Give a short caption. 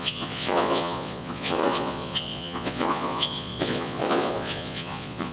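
Tennis rally on a hard court.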